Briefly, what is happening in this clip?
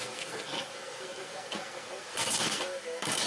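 Handling noises at a table: a few short rustles and knocks.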